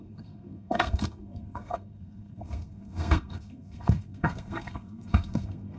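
A metal spoon stirring raw beef chunks coated in spice paste in a pot: scattered, irregular wet squelches and clicks.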